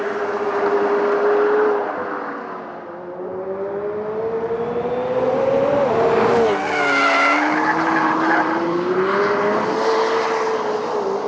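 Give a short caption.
McLaren 765LT's twin-turbo V8 accelerating hard.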